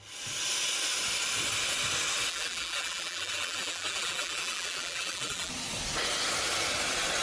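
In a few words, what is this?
steam locomotive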